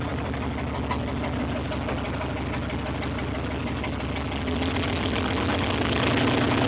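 Truck engine idling steadily, getting a little louder about five seconds in.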